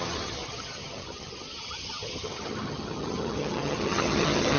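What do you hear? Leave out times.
Sea waves washing onto a beach.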